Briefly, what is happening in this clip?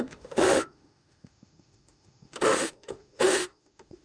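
Cordless power driver running in short bursts as it backs out the panel bolts.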